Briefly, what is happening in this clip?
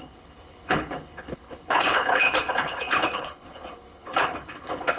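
Metal clinking and scraping as a bolt and its washers are handled and pushed through a metal jack plate mounting bracket by hand.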